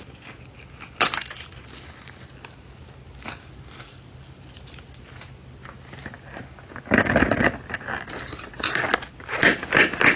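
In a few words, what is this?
scissors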